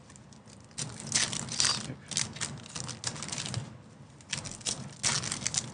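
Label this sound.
card pack wrapper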